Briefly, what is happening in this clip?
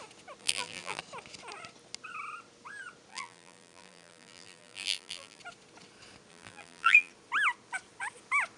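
Young Tibetan terrier puppies whimpering in short, high, squeaky calls.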